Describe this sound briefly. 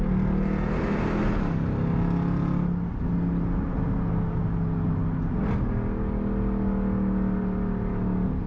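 Straight-piped Jeep SRT V8 exhaust droning loudly at freeway cruise, heard from inside the cabin.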